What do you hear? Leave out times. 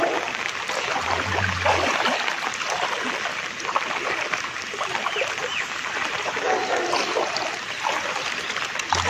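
Steady rush of flowing floodwater.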